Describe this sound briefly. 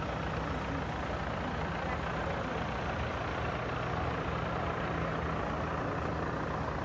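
Vintage farm tractors, Farmalls among them, running slowly in a line with a steady low engine hum, over the chatter of a crowd.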